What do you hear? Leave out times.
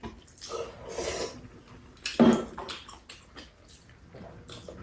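Two people eating noodles: slurping and chewing, with chopsticks, spoons and a fork clinking and scraping against ceramic bowls and a pan.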